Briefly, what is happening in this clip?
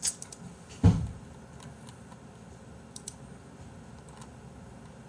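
Computer mouse clicking in a few short clusters of sharp clicks while a web page is browsed.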